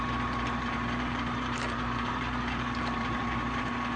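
Rebuilt 14/40 engine lathe running under power with its carriage feed engaged: a steady gear-train hum with a constant high whine and a few light ticks.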